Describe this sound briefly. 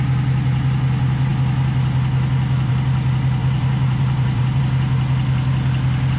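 Ram 1500's 5.7 Hemi V8 idling steadily through an aftermarket Borla exhaust, with the Borla front muffler resonator clamped in place of the factory resonator.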